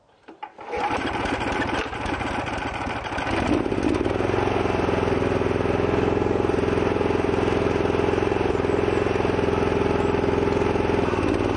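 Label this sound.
small engine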